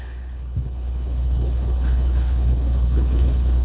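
A steady low hum that grows slightly louder, with a faint click a little under a second in.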